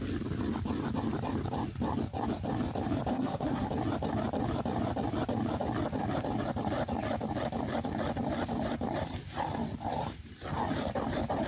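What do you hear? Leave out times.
Thick date-palm jaggery being stirred fast with a bamboo stick in a terracotta bowl: a continuous, rapid churning of the sticky syrup against the clay.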